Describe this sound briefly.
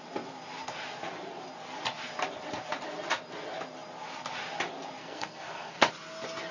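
Vacuum cleaner running with a steady hum as its floor nozzle is pushed back and forth over a rug, with frequent small clicks and crackles.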